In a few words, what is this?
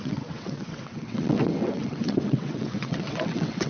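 wind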